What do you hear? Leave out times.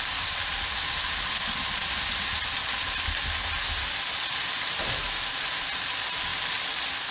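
Minced-meat kebab patties sizzling in a hot ridged grill pan with no added oil.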